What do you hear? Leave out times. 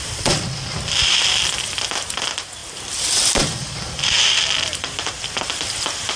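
Aerial fireworks bursting.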